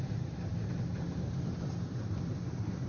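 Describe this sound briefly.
Passenger speedboat under way at speed, heard from on board: its engines give a loud, steady low drone over the rush of the hull through the water.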